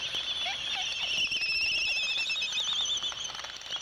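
Laysan albatross colony calling: a steady chorus of high, wavering warbles. A dancing pair adds quick clicks, thickest in the second half, typical of courtship bill-clapping.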